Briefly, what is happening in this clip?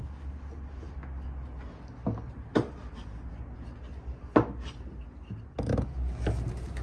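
Irregular knocks and taps of food preparation on a wooden board, with some rubbing and scraping between them, over a low rumble.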